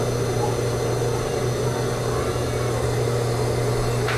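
Steady low electric hum of a running motor, with one sharp click near the end.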